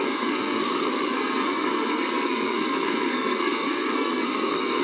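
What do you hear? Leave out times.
A car sound system, with a Power Systems A2800 amplifier driving Banda Electra 3k4 4-ohm speakers, plays a steady hiss-like test noise, typical of setting the gains while tuning the system.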